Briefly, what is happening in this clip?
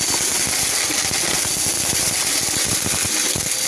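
Upright vacuum cleaner running over carpet, sucking up a loose mix of glitter and sequins that rattles through it as a dense stream of clicks over the motor's steady whine.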